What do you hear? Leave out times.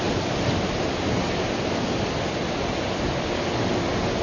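Ocean surf: a steady rush of waves washing on a shore, swelling and easing slightly.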